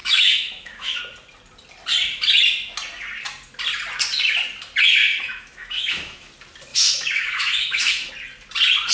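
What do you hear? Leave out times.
Budgerigars chattering and chirping continuously in quick warbled bursts. Three louder, fuller bursts stand out, spread through the stretch.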